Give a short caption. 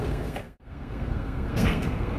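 Otis elevator doors sliding shut, a steady rumbling slide with a few clunks along the way.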